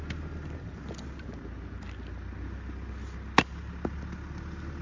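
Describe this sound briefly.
Axe splitting maple firewood rounds.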